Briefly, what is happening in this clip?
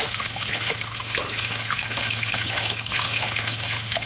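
Water running and trickling, with many small splashes, over a steady low hum.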